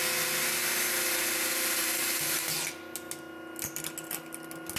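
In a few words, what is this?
angle grinder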